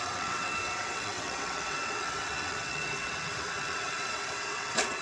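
Robot vacuum cleaner running: a steady hum of its suction fan and drive motors with a thin whine over it. A single sharp knock near the end, as its bumper meets furniture.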